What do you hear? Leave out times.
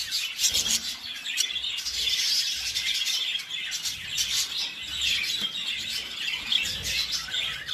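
Budgerigars warbling and chattering while mating: a continuous stream of quick, high chirps and squeaks with no pauses.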